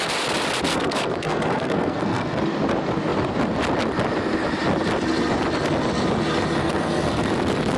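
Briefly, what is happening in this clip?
Loud, steady wind rushing over the microphone from riding in the open back of a moving cattle truck, over a low drone of the truck's engine and tyres.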